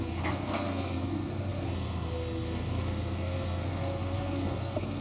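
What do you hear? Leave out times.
Case CX240 excavator's diesel engine running steadily with a wavering whine while its hydraulic demolition jaw attachment works a pile of broken concrete.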